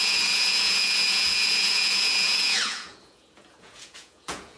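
Oster electric mini food chopper running steadily with a high whine while it purees peppers, onions and herbs. The motor winds down and stops about three seconds in, followed by a single knock near the end.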